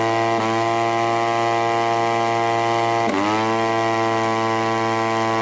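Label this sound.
model airplane engine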